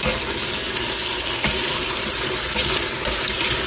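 Chicken and vegetables sizzling in a Nesco Carry Canner's metal inner pot on the brown setting while being stirred with a plastic slotted spoon, which clicks against the pot about five times.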